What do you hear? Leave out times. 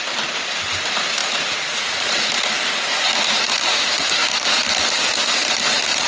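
HO scale model trains, an E5 series Shinkansen and a Taki 43000 tank-car train, rolling over KATO Unitrack on a plastic viaduct.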